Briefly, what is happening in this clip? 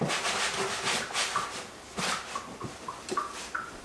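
A cloth dish towel rubbing over a wet white plastic cutting board as it is dried: a run of brushing swishes.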